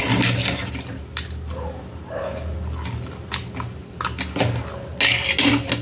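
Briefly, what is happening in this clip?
A metal fork and knife clicking and scraping against a metal serving tray while cutting up breaded chicken, in irregular sharp clinks and short scrapes.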